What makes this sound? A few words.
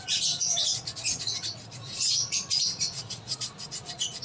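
sandpaper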